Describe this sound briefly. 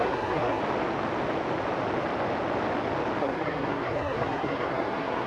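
Wind rushing over a strut-mounted camera on a Zenith CH701 light aircraft flying low and fast, with the aircraft's engine running underneath.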